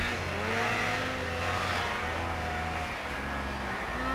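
Snowmobile engine running, a steady low drone whose pitch rises and falls a little as the throttle changes.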